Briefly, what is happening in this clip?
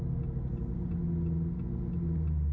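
A car engine running with a low drone.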